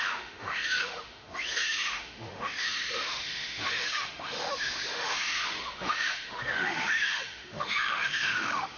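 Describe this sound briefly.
Macaques screaming in shrill calls, one after another, as monkeys in the troop chase and scuffle.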